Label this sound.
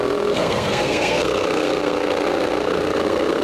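go-kart engine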